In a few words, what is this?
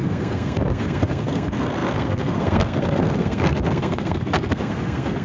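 wind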